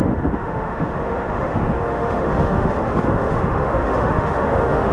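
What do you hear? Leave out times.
Lockheed C-5 Galaxy's four TF39 turbofan engines climbing away after takeoff: a steady deep jet rumble.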